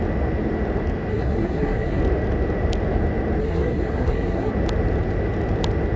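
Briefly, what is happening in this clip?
Steady road and engine noise inside a car's cabin while driving at highway speed, with a faint high whine.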